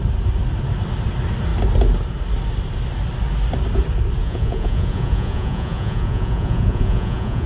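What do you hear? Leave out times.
Low rumble of a vehicle on the move at road speed.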